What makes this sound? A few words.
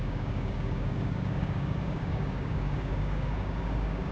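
vehicle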